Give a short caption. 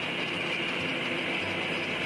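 Lucas Mill portable swing-blade sawmill running steadily, its engine driving the spinning circular blade.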